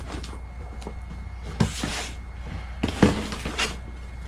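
Cardboard boxes being lifted, shifted and set down on a table: a few soft knocks and scuffs, the loudest about two and three seconds in.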